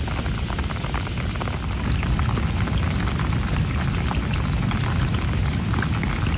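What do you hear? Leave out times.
Light rain falling steadily.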